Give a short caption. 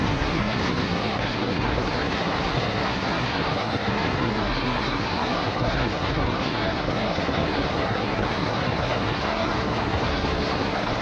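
Steady rush of wind buffeting a roof-mounted camera on a truck at highway speed, mixed with tyre hiss on wet road.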